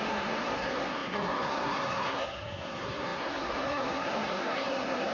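Trifo Max Pet robot vacuum running as it mops the floor: a steady whirring hum of its motors and fan with faint whining tones. The sound dips briefly about two seconds in, then comes back.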